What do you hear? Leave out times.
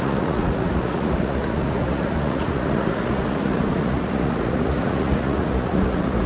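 Steady rushing noise of sea surf, mixed with wind on the microphone.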